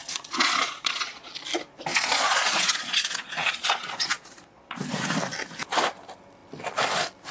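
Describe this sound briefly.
Metal shovel scraping and digging through loose ash, charcoal and broken brick, with gritty crunching and clinks of debris. This is the sound of clay-encased beggar's chickens being dug out of the hot ash pit after baking.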